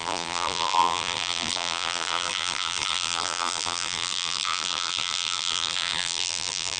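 Electric toothbrush with a round brush head scrubbing teeth in uneven strokes.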